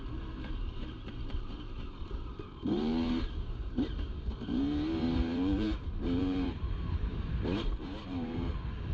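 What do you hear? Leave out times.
Dirt bike engine revving hard and dropping back again and again as the rider accelerates and shifts around a motocross track, with a steady rushing noise underneath.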